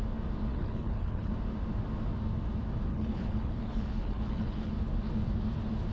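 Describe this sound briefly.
Steady low road and tyre rumble heard inside the cabin of a Tesla electric car driving on a snow-covered highway, with no engine note.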